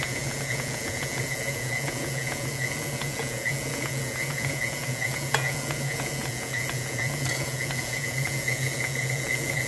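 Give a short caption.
Old KitchenAid stand mixer's motor running steadily as it mixes a stiff, dry bread dough.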